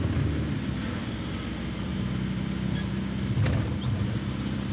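Van engine and road noise heard from inside the cab while driving, a steady low hum. About three and a half seconds in, a short high squeak is followed by a single knock.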